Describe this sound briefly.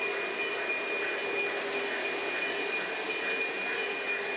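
Lionel O gauge model trains running on three-rail metal track: a steady mechanical whirring of motors, gears and wheels on the rails.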